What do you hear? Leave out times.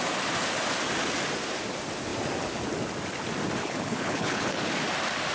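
Small waves breaking and washing up a shelly sand beach.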